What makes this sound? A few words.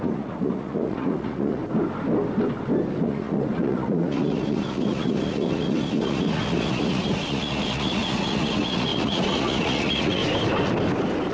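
freight train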